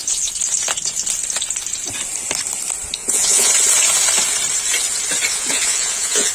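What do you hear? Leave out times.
Sliced onions and green chillies hitting hot oil in a metal kadai.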